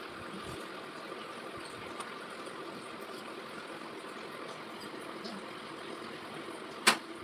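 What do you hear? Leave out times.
Steady background hum and hiss in a room.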